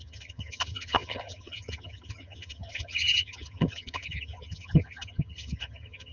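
Dry laundry being pulled down from a washing line and gathered up: scattered soft rustles and light knocks, with a short high chirp just past halfway.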